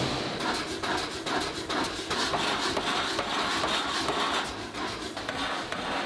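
Forge-shop hammering: rapid metal-on-metal strikes, several a second, over a steady noisy din.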